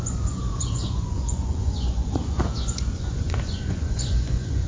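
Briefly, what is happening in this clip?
Outdoor ambience: small birds chirping in short, repeated high notes, over a faint siren slowly wailing down and back up. There are a few light clicks and a steady low rumble underneath.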